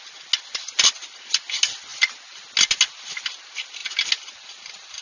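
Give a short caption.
Light clicks and taps of wood pieces being handled.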